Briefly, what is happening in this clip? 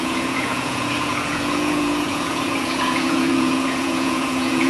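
Water running steadily, with a steady low hum underneath.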